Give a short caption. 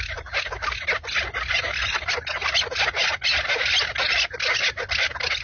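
Chukar partridges calling steadily: a dense, rapid chatter of clucking notes that keeps up without a break. A few brief low rumbles of wind or handling noise sound under it.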